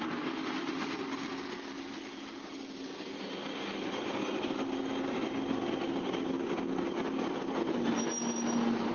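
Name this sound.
bus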